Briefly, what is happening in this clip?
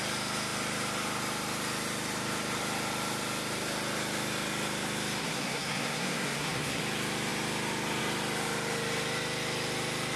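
Pressure washer running steadily, with a constant hiss of water spray from a round surface-cleaner attachment worked across a trailer roof.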